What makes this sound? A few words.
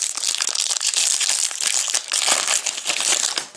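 card pack wrapper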